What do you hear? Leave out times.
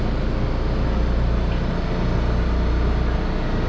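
Mitsubishi 1000 Series suspended monorail car standing at a station, its onboard equipment giving a steady low hum.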